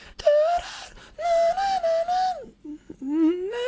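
A man singing a wordless demonstration: high held notes, then a slide from a low note up into a high one. The high notes sit at the top of his range and come out a bit rough.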